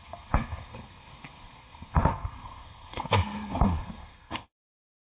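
A basketball's sharp knocks, about five spread over a few seconds: dribbling bounces on the asphalt and a dunk on the hoop. The sound cuts off suddenly about four and a half seconds in.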